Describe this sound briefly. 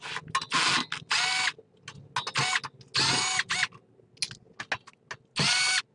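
Black+Decker cordless drill/driver backing out the screws of a metal UPS case cover, run in about a dozen short bursts. Each burst opens with a rising whine as the motor spins up.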